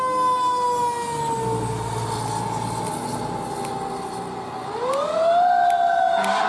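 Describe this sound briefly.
Fire engine's siren sliding slowly down in pitch.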